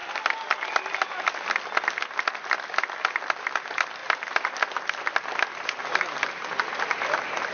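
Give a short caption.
An audience applauding at the close of a speech: dense, continuous clapping from many hands, with crowd voices underneath.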